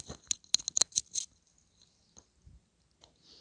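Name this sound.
clicks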